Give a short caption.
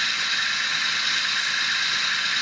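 Heavy Kenworth gin pole trucks' diesel engines running steadily as they winch a drawworks up onto the rig, with a constant high whine over the engine noise.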